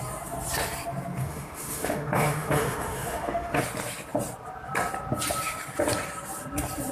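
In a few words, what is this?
kitchen utensils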